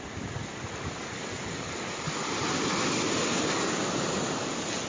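Sea waves washing in, one wave swelling to its loudest about three seconds in and then easing off.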